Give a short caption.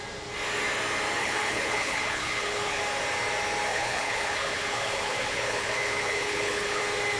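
Upright vacuum cleaner running on office carpet, a steady motor whine over a rush of air.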